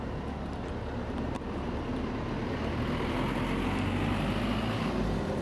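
Car and road traffic noise: a steady rumble that grows louder from about two seconds in, peaking about four to five seconds in.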